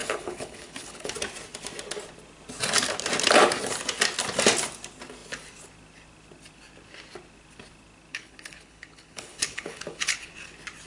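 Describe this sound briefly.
Cardboard packaging and plastic toy airplane parts handled by hand as the box is opened: irregular clicks, scrapes and crinkly rustles.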